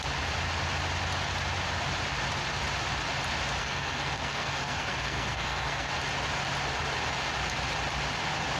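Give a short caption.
Steady rain hissing.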